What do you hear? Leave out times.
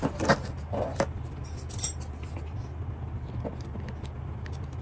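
Handling noise from a partly dismantled DJI Mini 3 Pro drone.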